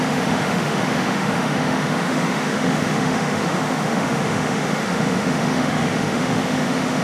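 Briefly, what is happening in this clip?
Mobile crane's engine running steadily under load as it hoists a suspended load, a constant low hum with a noisy wash over it.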